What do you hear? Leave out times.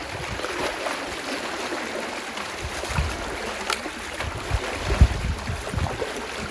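Water rushing steadily through a breach in a beaver dam as the pond drains.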